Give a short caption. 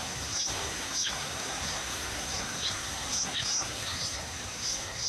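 Bulbul nestlings cheeping in the nest.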